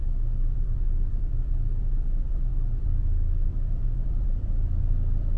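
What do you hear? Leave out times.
Toyota FJ Cruiser's V6 idling while stopped in traffic, a steady low rumble.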